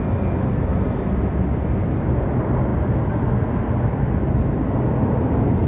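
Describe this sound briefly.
Jet engine rumble of a British Airways Boeing 787-9 with Rolls-Royce Trent 1000 engines, flying low overhead on approach. The rumble holds steady as the airliner comes in head-on, passes overhead and moves away.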